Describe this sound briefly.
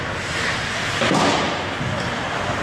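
Ice hockey play in a rink.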